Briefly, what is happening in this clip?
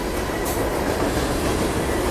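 Cars of a long Union Pacific freight train, largely autoracks, rolling steadily past with wheels clacking over the rail joints.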